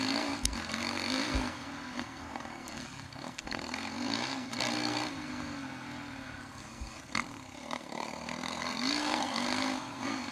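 Yamaha YZ450F's single-cylinder four-stroke engine ridden on a dirt motocross track, heard from on board, revving up and easing off in about three surges as the rider accelerates and backs off between corners.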